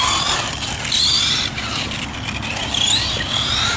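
Brushless electric RC buggy driving hard, its 6900 kV motor whining up and down in pitch as the throttle is worked, over a hiss of tyres on concrete.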